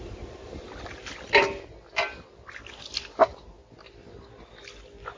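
A few sharp knocks and clanks of a wooden hand reel of fishing line against a stainless steel bowl, four hits over about two seconds with a brief metallic ring.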